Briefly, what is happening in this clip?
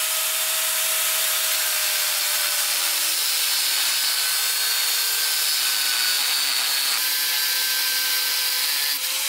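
Angle grinder with a cut-off disc cutting through steel rebar held in a vise.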